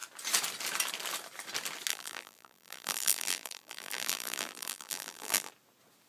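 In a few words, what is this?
plastic bag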